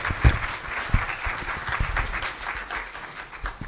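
Audience applauding, dense at first and thinning out, then cut off abruptly just before the end. Two low thumps stand out in the first second or so.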